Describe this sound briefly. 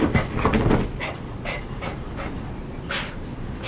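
A small street dog spinning in circles after its tail on a bed.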